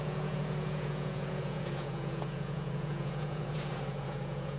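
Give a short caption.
Jeep engine running at steady revs as the Jeep crawls up a snowy trail.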